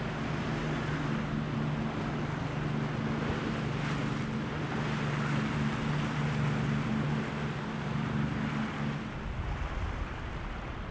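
A large flybridge sportfishing boat's engines drone steadily under power as the hull crashes through inlet chop, over a constant wash of waves, spray and wind buffeting the microphone. Near the end the engine drone stops and a low wind rumble takes over.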